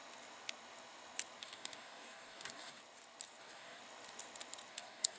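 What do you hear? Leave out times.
Small plastic clicks and ticks of a plastic Gokaiger Ranger Key toy being handled and folded by fingers, its jointed parts snapping and rubbing. Irregular sharp clicks.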